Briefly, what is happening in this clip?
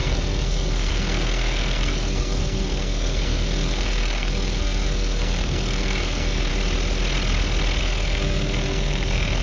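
Helicopter in flight with its doors off: a steady engine and rotor drone, with wind rushing past the open cabin in waves.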